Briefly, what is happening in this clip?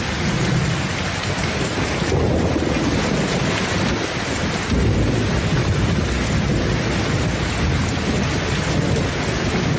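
Steady rain falling with thunder rumbling low.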